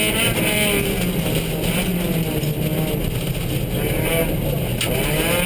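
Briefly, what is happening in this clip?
Suzuki Swift rally car's engine heard from inside the cabin, pulling hard at full throttle, its note rising and falling again and again as the car accelerates, shifts gear and lifts for corners.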